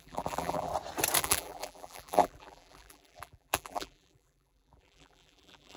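Footsteps crunching and rustling through dry, overgrown undergrowth and brambles, with a few sharp cracks, falling quiet about four seconds in.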